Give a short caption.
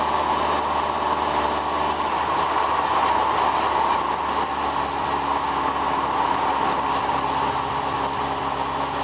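Lightweight open-wheeled sports car driving at a steady road speed.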